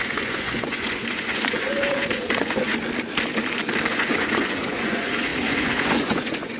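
Mountain bike rolling down a dirt singletrack: tyres crunching over dirt and gravel, with clicks and rattles from the bike over bumps. A brief wavering squeal about one and a half seconds in and a fainter one later come from the front disc brake, whose pads are hanging up on the rotor.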